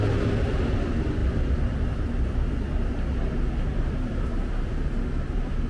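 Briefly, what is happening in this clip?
Ambience of a busy train-station hall.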